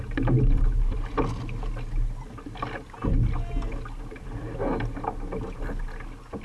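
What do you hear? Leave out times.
Laser dinghy under sail: water rushing and splashing along the hull, with uneven low buffeting that comes and goes and scattered short knocks from the boat and its rigging.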